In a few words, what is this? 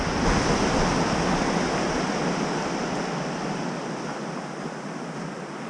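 ocean waves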